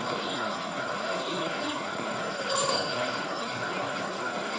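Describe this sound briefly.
Fuluri fritters deep-frying in a large iron kadai of oil: a steady sizzling hiss.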